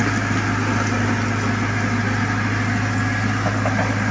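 Backhoe loader's diesel engine running steadily while the backhoe digs out a deep pit.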